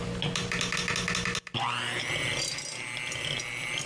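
A quick run of sharp clicks, then an electric hand mixer starts up with a rising whine and runs steadily, its metal beaters creaming butter and cream cheese in a glass bowl.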